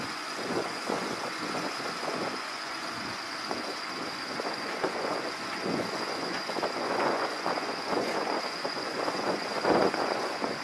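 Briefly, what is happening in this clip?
An engine runs steadily with a high, even whine.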